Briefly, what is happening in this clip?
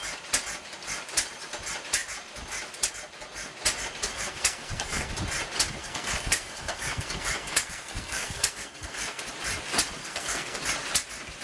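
Wild rice processor driven by a c.1920 Nelson Bros. Little Jumbo hit-and-miss engine, running.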